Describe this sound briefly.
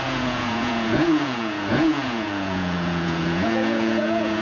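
100cc 2Fast-kitted Minarelli AM6 two-stroke single running on a roller dyno: it holds steady revs.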